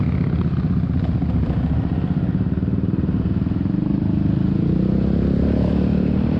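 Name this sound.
ATV engine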